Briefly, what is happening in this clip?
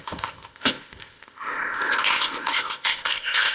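A small screw clinking into a dish.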